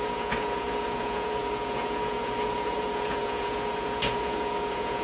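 A steady hum made of several steady tones, with a few faint ticks and one sharper metal click about four seconds in, as a long steel hook rod catches the glass kiln's lid.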